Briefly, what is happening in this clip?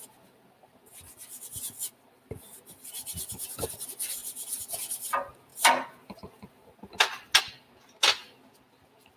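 Scrubbing and scraping by hand on the metal of an aircraft engine starter cart, in runs of quick strokes with short pauses.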